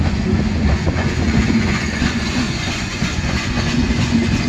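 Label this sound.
train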